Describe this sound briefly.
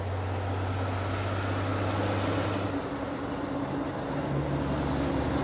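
Highway traffic passing.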